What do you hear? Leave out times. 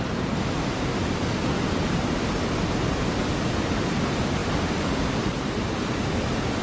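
Water rushing steadily through a dam spillway's stop-log bay, a constant, even roar of churning flow.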